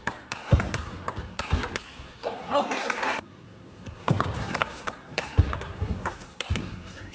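Table tennis ball in play in two rallies: sharp clicks about two a second as the ball strikes the bats and the table, with a short break between the rallies.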